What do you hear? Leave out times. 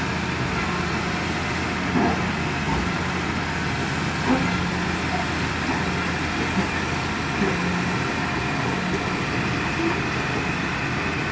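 Crawler bulldozer's diesel engine running steadily as it pushes sand through a shallow river, with rushing river water.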